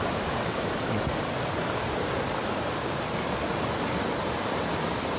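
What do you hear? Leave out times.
Steady rush of a rocky river flowing over boulders and small cascades.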